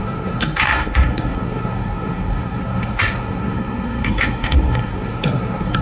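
Scattered clicks of a computer keyboard and mouse: a quick cluster about a second in, then a few single clicks spaced out, over a faint steady hum.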